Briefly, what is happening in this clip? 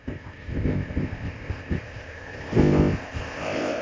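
Off-road 4x4 pickup's engine revving as it creeps forward.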